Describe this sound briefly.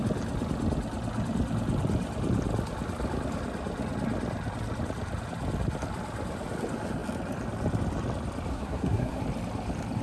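Wind buffeting the microphone outdoors: an uneven low rumble that rises and falls in gusts.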